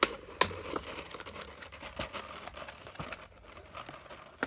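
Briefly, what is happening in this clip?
A clear plastic zip case of felt-tip markers being handled: the plastic rustles and crinkles while the markers click against each other and the case.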